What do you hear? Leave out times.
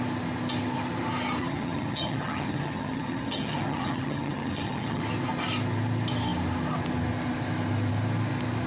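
Wooden spatula stirring and scraping thick korma gravy in a metal kadai, with occasional sharp clicks against the pan, over a steady simmering sizzle as the masala is cooked down.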